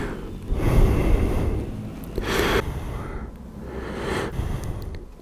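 A few breathy sighs or exhalations from a person, with a low rumble and rustling as he shifts his body; the first, about a second in, is the loudest.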